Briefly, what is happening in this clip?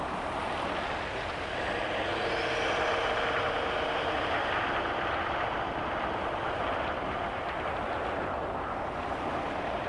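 A car driving on a winter city road: steady tyre and road noise with engine hum, swelling and easing as other traffic passes.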